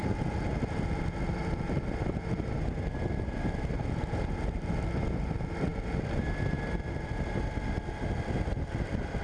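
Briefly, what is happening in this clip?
Motorcycle engine running steadily while riding at road speed, mixed with wind rush and road noise on the bike-mounted camera's microphone, with a faint whine that shifts slightly in pitch.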